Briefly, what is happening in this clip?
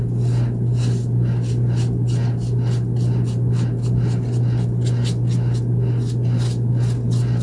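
Paintbrush strokes on a mask.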